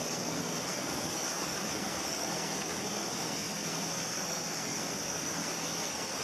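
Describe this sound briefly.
Motorboat running under way: a steady engine hum under the rush of wind and the churning wake.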